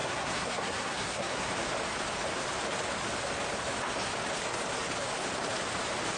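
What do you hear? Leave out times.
Steady rain falling, with single drops ticking close by now and then.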